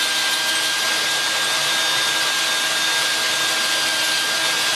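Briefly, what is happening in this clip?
DeWalt drill running at low speed, driving a 1-inch Starrett carbide-tipped hole saw through 2 mm wall 316 stainless steel: a steady motor whine with the cut's grinding.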